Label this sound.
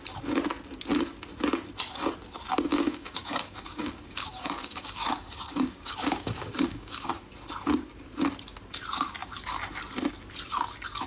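ice chewing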